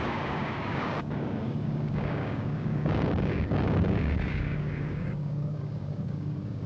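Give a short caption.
Artillery fire and shell explosions on a 1940s newsreel soundtrack.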